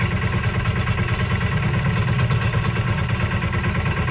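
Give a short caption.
Lister SR1 single-cylinder diesel engine of a 1979 Smalley 5 mini digger running steadily while the digger works.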